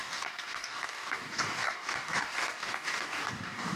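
Audience applauding, with individual sharp hand claps standing out over the general clapping.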